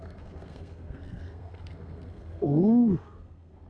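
A man's short wordless vocal sound, its pitch rising then falling, about two and a half seconds in. Under it runs a steady noise of wind on the microphone and water.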